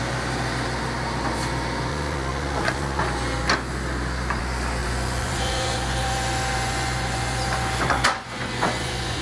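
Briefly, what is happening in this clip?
Diesel engine of a 2006 JCB JS160W wheeled excavator idling steadily.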